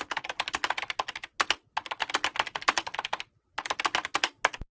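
Rapid, dense clicking like fast typing on a keyboard, in runs broken by short pauses about one and a half and three and a half seconds in, stopping abruptly near the end.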